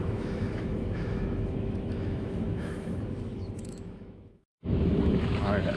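Wind on the microphone, a steady low rumble with a constant hum running beneath it. The sound fades and cuts out briefly about four seconds in, then returns.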